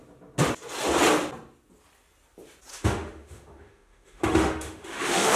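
Steel parts handled on a metal workbench: a sharp clank followed by a scraping slide, a lighter knock about two and a half seconds in, then another clank and scraping slide near the end.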